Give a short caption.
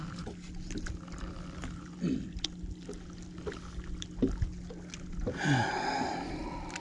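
Small clicks and knocks from a baitcasting reel and its line being handled, over a steady low hum.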